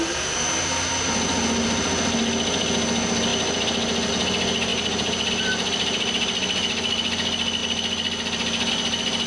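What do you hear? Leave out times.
Milling machine running.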